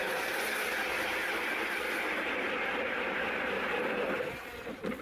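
ION battery-powered electric ice auger drilling a hole through lake ice, a loud steady grinding whir. The sound falls away about four and a half seconds in as the drilling stops.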